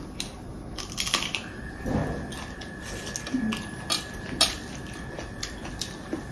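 Close-up eating sounds: scattered soft clicks and crunches of chewing, and fingers working rice on steel plates. A faint steady high tone comes in about one and a half seconds in.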